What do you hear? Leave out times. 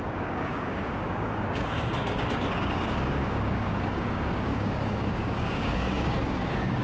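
A heavy road vehicle's engine running close by.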